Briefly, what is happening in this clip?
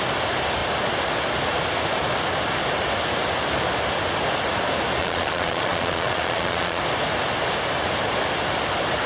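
A steady, even rushing noise that stays the same throughout, with no bird calls or other events.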